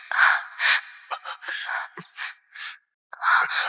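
Breathy sighs and gasps from a couple embracing, in short breaths about every half second, with a brief pause near three seconds.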